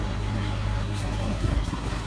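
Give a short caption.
A vehicle engine running, heard sped up.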